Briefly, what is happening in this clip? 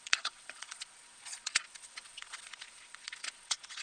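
Plastic hair dryer being taken apart by hand.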